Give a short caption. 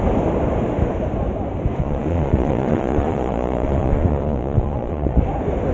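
Small surf waves breaking and washing up the sand in a steady rush, mixed with wind buffeting the microphone in a low rumble.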